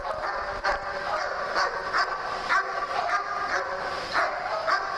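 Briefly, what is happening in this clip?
Several dogs barking and yipping over one another without a break as they play together, short sharp barks overlapping throughout.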